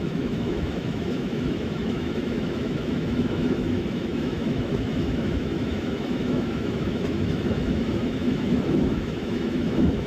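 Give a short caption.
Steady rolling rumble of a Swiss EW I passenger coach's wheels on the rails, heard from an open window while the train moves through a rail yard.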